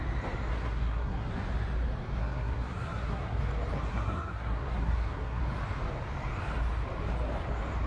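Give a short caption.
Electric 4WD RC buggies with 13.5-turn brushless motors racing on an indoor dirt track: motor whine rising in pitch again and again as the cars accelerate, over a steady low hum.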